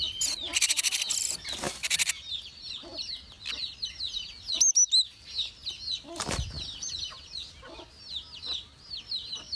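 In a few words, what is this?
bird chicks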